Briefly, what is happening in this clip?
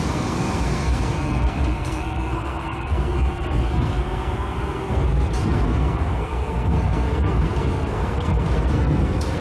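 Seoul Metro Line 3 subway train heard from inside the car, running along the track with a steady low rumble.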